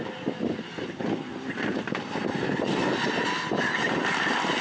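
Turbocharged four-cylinder engine of a Mitsubishi Lancer Evolution rally car at full throttle as it approaches, growing louder, with a string of sharp exhaust pops and crackles.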